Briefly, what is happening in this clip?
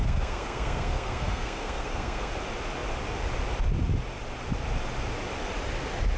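Wind buffeting the microphone.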